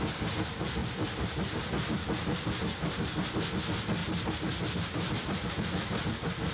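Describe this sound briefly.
Rebuilt SR Merchant Navy class 4-6-2 steam locomotive 35028 'Clan Line' accelerating hard with a train. Its three-cylinder exhaust gives a rapid, even beat with steam hiss, heard close up from the train's front window.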